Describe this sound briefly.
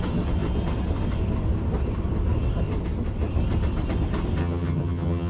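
Jeanneau Sun Odyssey 33i's inboard diesel engine running steadily as the yacht motors slowly out of harbour: a low rumble with light clicks and rattles over it.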